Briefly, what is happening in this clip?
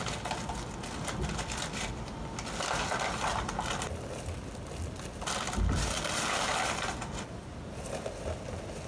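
Paper packaging and envelopes rustling and crinkling as a parcel is unwrapped by hand.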